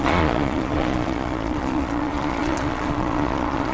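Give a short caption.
Steady low engine hum of a large ship, most likely an Interislander ferry at the terminal, with wind rumbling on the microphone.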